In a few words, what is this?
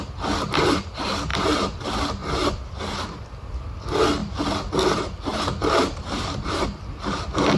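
bow saw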